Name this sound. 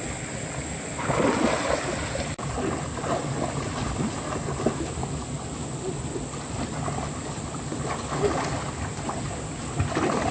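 water splashing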